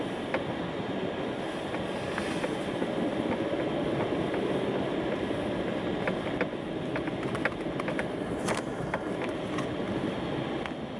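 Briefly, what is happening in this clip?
Car driving over a snow-packed road, heard from inside the cabin: a steady rumble of tyres and engine with scattered sharp clicks.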